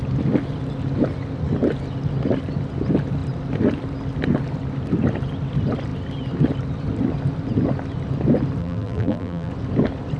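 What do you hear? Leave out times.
Geothermal hot spring in Iceland's Geysir field boiling.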